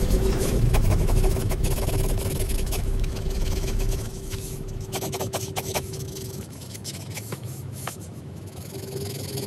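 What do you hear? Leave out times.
Graphite pencil shading on sketchbook paper: runs of quick, scratchy strokes with short pauses between them.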